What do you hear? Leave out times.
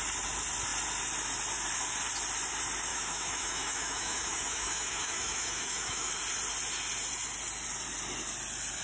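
Pressure washer wand blasting high-pressure water onto brick steps: a steady hissing spray.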